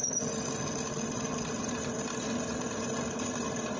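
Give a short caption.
Drill press motor running steadily while its twist drill bores into a cast metal handwheel.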